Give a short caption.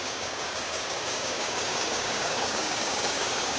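A train's cars rolling past without a break: a steady rush of steel wheels on rail with a rhythmic clickety-clack over the rail joints.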